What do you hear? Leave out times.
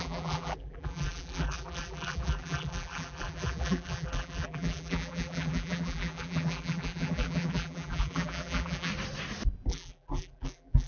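A bristle shoe brush rubbed quickly back and forth over leather boot uppers, buffing leather balm into the leather: a fast, continuous rubbing.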